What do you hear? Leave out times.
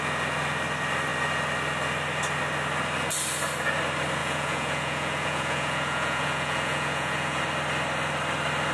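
Fire truck engine running steadily at a constant speed, powering the aerial ladder's hydraulics while the ladder is raised.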